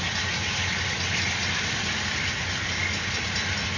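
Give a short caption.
Diesel locomotives at the rear of a coal unit train running past and moving away, with wheels clacking over the rail joints.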